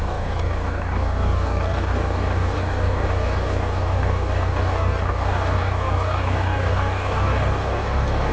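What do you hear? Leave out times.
Piper Archer II's four-cylinder Lycoming engine and propeller running steadily at low power, heard inside the cockpit during the landing rollout and taxi.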